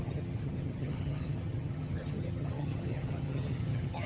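Passenger ferry's engine running at cruising speed, a steady low drone.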